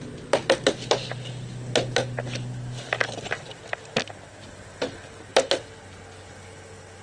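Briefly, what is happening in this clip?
Paintball fire close by.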